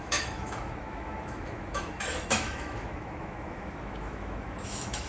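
Stainless steel dishes and bowls clinking against each other and the wire rack as they are lifted out of a dishwasher. The clinks are separate and ringing, the sharpest about two and a half seconds in and a few more close together near the end, over a steady low rumble.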